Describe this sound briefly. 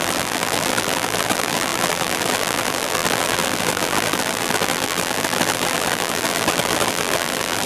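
Steady rushing of a large single-drop waterfall and the river water below it, an even loud hiss with no breaks.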